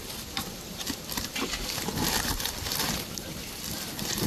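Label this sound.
rustling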